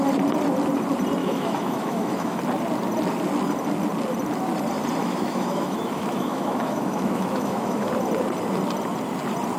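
Steady background noise with a few scattered light clicks and knocks, from a handheld phone being carried along as its holder walks.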